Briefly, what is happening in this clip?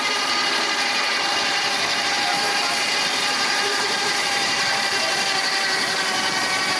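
Steam traction engine belt-driving a saw bench. The blade whines through a log, its pitch sagging slowly under load.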